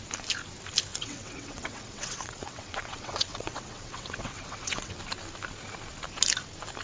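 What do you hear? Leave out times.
Close-miked eating sounds of a person chewing soft mashed rice and bharta eaten by hand: wet chewing with frequent sharp mouth clicks and smacks at irregular intervals.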